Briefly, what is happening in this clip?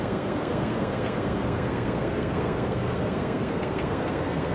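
Steady rushing noise of a river flowing through the gorge below the track, with a few faint ticks.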